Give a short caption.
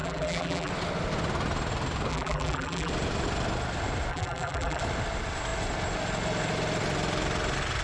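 Go-kart engine running at speed, its pitch rising and falling again and again as it accelerates and lifts through the corners, over a heavy low rumble.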